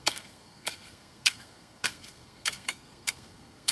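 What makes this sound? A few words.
tool strikes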